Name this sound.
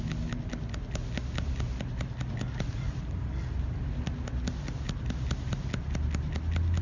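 tattoo needle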